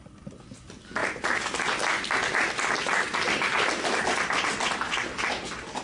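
Audience applauding. It starts about a second in and fades away near the end.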